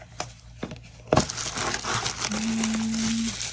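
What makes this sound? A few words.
bubble wrap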